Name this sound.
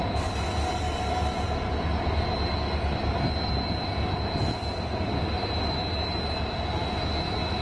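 diesel locomotive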